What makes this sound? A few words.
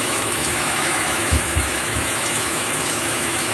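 shower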